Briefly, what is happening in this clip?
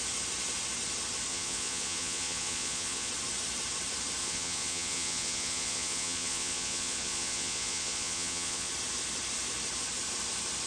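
A woodworking power tool running steadily, a loud, even whir and hiss.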